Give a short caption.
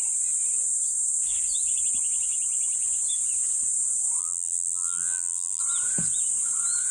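Steady high-pitched insect chorus, with scattered bird calls over it.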